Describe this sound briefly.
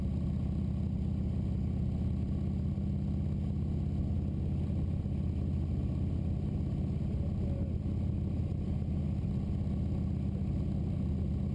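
Motorcycle engine running at a steady, unchanging speed.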